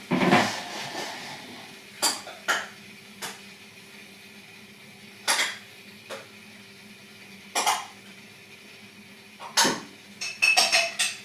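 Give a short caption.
Kitchenware clinking and knocking: about a dozen sharp, irregular strikes of dishes and cutlery.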